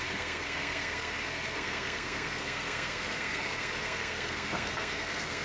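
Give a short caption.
Band sawmill running steadily, its motor and blade making a constant hum with a whine on top.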